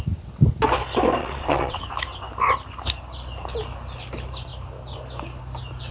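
Chickens peeping: a run of short, high, falling calls, about three a second, starting a second or so in and carrying on steadily.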